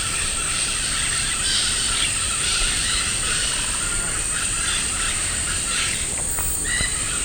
Reserva Nacional Tambopata, Peru - Rainforest atmospere
Rainforest atmosphere recorded in Tambopata National Reserve, Perú.